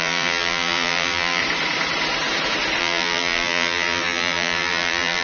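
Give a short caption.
Band saw mill cutting a teak log into boards, the blade and the mill's motor running steadily and loudly.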